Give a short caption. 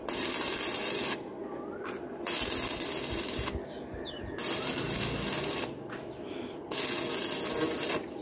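Stick (arc) welding.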